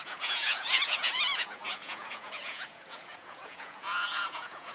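Black-headed gulls calling in quick, repeated bursts, loudest about a second in, with another burst about four seconds in.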